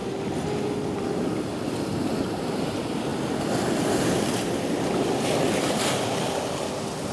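Ocean surf: a wave breaks against the rocks and rushes up the sand. The noise swells to its loudest about halfway through, then eases slightly.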